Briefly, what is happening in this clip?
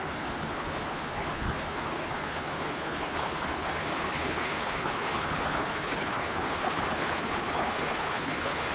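Surf: small waves breaking and washing up the shore in a steady, even hiss.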